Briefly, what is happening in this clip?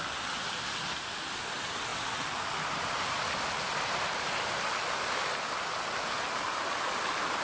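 Fountain water pouring down a brick water wall and jets splashing into a pool.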